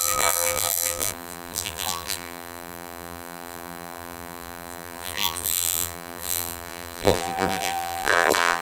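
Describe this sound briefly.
Kitchenware clinking.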